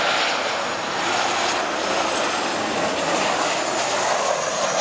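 A Boeing 737 airliner's twin jet engines passing low on final approach to land: a steady, continuous jet noise that holds its level throughout.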